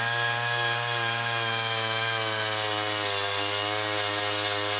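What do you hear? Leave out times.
Gas-powered two-stroke ice auger running at full throttle, boring into lake ice.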